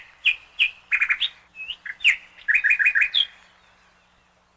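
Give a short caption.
Common myna calling.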